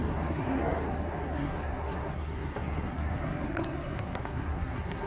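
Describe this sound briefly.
QantasLink Bombardier Dash 8 Q400 turboprop airliner passing over on approach with its gear down, its engines and propellers giving a steady low drone that swells a little and eases off.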